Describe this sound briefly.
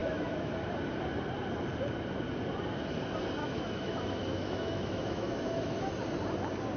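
Steady street ambience at a busy railway station, with crowd noise and passing voices and a train running on the station's tracks.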